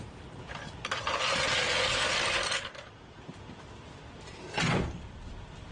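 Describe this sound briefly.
Steel clanks and knocks as the rusty front axle beam of a 1960 VW Beetle is worked off its mounts and out on a floor jack over a concrete floor.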